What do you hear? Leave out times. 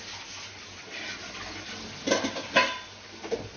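Kitchen tap water running into the sink during dishwashing, with dishes and cutlery clinking and clattering several times.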